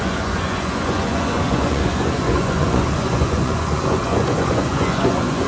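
Southern Railway Bulleid Battle of Britain class steam locomotive 34059 moving slowly along the platform tender-first, with a steady rumble of wheels and running gear on the rails.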